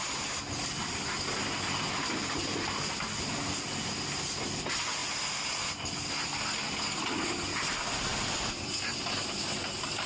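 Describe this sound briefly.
Cap foil-liner inserting machine running: a steady compressed-air hiss with scattered mechanical clicks and clacks.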